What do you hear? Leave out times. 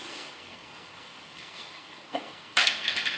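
Mushrooms and meatballs sizzling in a steel wok over a gas flame, with a metal spatula scraping and clanking against the wok.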